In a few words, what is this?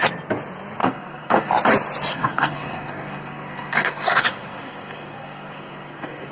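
knocks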